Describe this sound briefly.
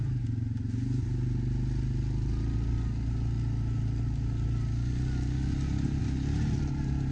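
ATV engine running steadily while riding over a gravel track, its note shifting slightly a couple of times.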